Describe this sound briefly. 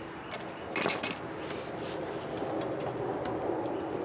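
Metal clinks from a hose clamp and fuel-line fitting being handled while fitting a fuel line.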